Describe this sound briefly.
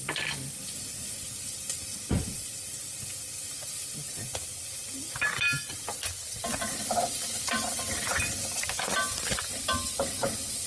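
A metal spoon scraping and tapping in a plastic tub of hard ice cream as it is scooped, with irregular clicks and a few louder knocks.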